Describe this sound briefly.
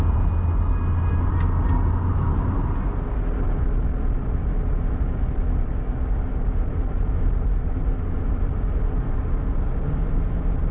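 Car driving along a paved road, heard from inside the cabin: a steady, deep rumble of engine and tyre noise.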